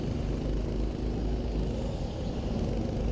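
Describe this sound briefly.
Onboard sound of a racing kart's small engine running hard, its pitch rising and falling as it accelerates and lifts through the corners, with tyres squealing on the smooth indoor track surface.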